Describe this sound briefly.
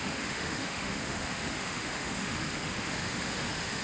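Fast river water rushing and churning through whitewater past concrete piers, a steady even rush with no breaks.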